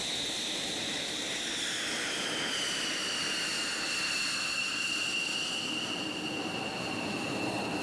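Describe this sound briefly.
F-16 fighter jet engines running on the ground: a loud, high turbine whine over a steady rumble.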